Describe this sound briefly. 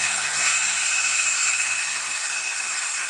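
RYU electric rotary hammer drill running steadily under load, its bit driven into a piece of red brick: a steady high motor whine over a rapid low chatter.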